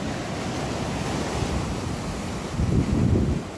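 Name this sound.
waves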